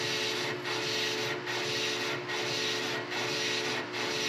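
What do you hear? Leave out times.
A small metal lathe taking a facing cut on a large 316 stainless steel part with a CNMG 432 carbide insert: a steady cutting hiss over the hum of the machine's drive.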